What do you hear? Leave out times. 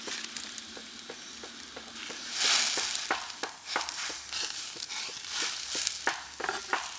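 A slab of pork sizzling and frying in a hot wok over a wood fire, with sharp crackles and pops throughout.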